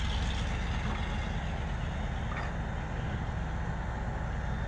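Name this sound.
excavator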